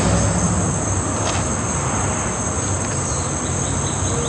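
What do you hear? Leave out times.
Insects in the vegetation, crickets or cicadas, keeping up a steady high-pitched buzz, with a fainter pulsing trill coming and going beneath it.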